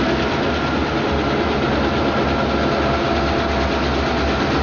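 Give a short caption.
Diesel-electric locomotive engines running steadily close by, a dense, unbroken engine sound with a faint steady hum in it.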